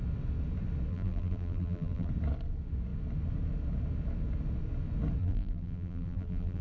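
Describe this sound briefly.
Steady low rumble of a vehicle driving on city roads: engine and tyre noise heard from the moving vehicle.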